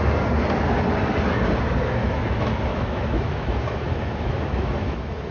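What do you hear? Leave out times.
Passenger train running on the rails, its wheels clacking over rail joints.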